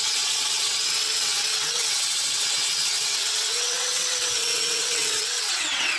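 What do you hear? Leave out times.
Electric angle grinder running steadily against a wooden slab, its disc grinding and smoothing the wood with a high whine.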